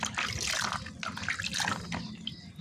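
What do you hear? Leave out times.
Muddy water sloshing and splashing in a basin as a hand scrubs a mud-caked toy truck in it, in irregular short splashes and drips.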